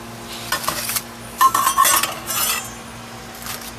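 Metal grill spatula clinking and scraping against foil, plate and grill as a grilled salmon fillet is lifted off, in a few separate clatters with a short ringing clink near the middle.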